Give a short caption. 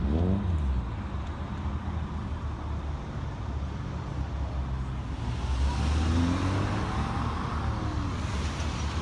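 Several cars driving past one after another, their engines rising and falling in pitch as they accelerate and ease off, with road noise swelling at each pass.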